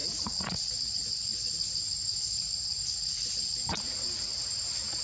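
Insects droning steadily at a high pitch, an even buzz that holds without a break. A short knock comes just under a second in and a sharp click near four seconds.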